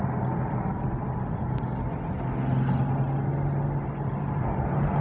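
2020 Toyota Supra's 3.0-litre turbocharged inline-six engine and exhaust heard from inside the cabin while driving, a steady drone over road noise that grows louder about halfway through.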